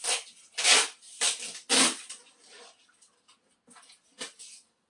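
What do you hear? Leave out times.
Packing tape and a cardboard box being worked by hand: a series of short crackling scrapes as tape comes off the roll and is pressed down on the box's flaps.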